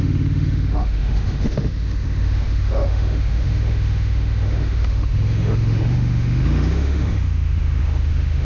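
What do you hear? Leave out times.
A 2019 Triumph Scrambler's parallel-twin engine running under way on a dirt and rock track.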